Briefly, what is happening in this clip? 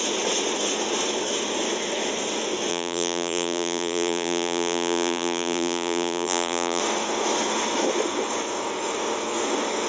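Freight train of tank cars rolling past close by, a steady noise of steel wheels on rail.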